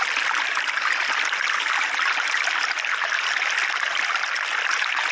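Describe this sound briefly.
Spring water running steadily along a moss-covered limestone tufa channel, an even trickling rush with no breaks.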